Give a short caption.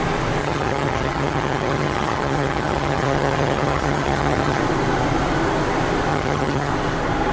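Automatic car wash working over the car, heard from inside the cabin: water jets pounding on the windshield and body, and rotating brushes scrubbing, as one steady loud rush.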